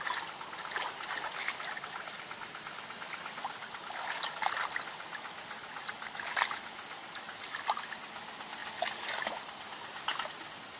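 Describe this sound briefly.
Shallow muddy water sloshing and trickling as hands grope through it for fish, with scattered small splashes.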